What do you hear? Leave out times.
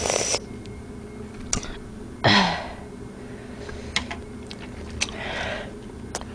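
Close-miked eating of very spicy fried noodles.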